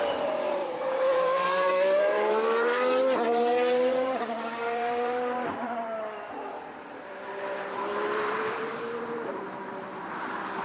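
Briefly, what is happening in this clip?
Ferrari SF71H Formula 1 car's 1.6-litre turbo V6 accelerating hard.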